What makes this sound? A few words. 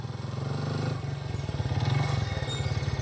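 motorcycle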